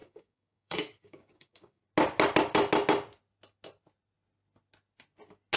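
Ginger being scraped and worked on a blue plastic Tupperware grater set on a plastic shaker container: two bursts of rapid scraping strokes, one about two seconds in and one near the end, each lasting about a second, with scattered plastic clicks between.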